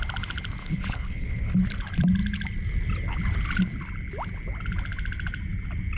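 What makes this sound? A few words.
frogs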